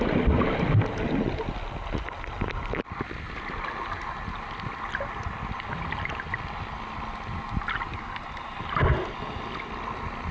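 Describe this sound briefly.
Water noise.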